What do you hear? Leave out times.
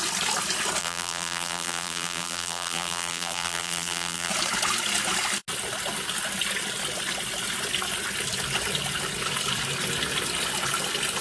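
Backyard pond waterfall: water spilling off a stone spillway ledge and splashing steadily into the pond below.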